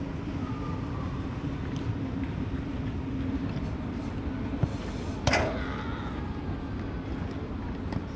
Gleisdreieck, Köln - walk in a rail triangle, ambience
Köln, Gleisdreieck (rail triangle), an interesting and strange enclosed area, surrounded by rail tracks. Walk between the tennis and soccer sports fields
(Sony PCM D50, Primo EM172)